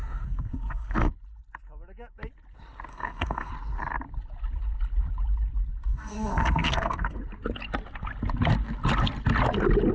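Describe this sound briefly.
Sea water splashing and slopping around a camera held at the surface in choppy water, with a boat's engine running low as the boat comes alongside the diver.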